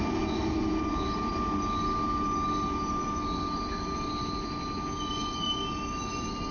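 SNCF Z 5600 double-deck electric multiple unit pulling into a station and slowing towards a stop, running with a low rumble and a steady high squeal that fades slowly as it draws away.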